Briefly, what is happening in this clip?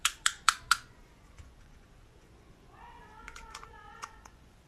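Small plastic toy pieces clicking and snapping together as they are handled.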